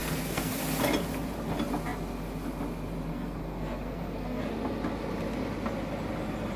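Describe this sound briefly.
Hitachi hydraulic excavator's diesel engine running steadily under load as it digs, with scattered knocks and scrapes as the bucket works the soil.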